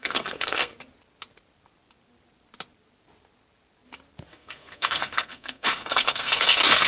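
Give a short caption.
Crinkling of a metallised plastic zip-lock bag being handled and opened, in two long spells.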